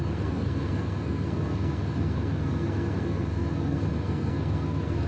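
Steady low mechanical hum and rumble with a few faint steady whining tones above it, unchanging throughout.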